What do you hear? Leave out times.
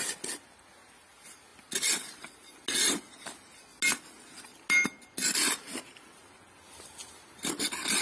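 A small metal hand trowel digging into dry, stony soil.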